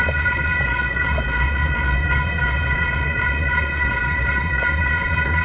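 Grade crossing warning bell ringing steadily with a high, unbroken tone, over the low rumble of an approaching Union Pacific manifest freight train.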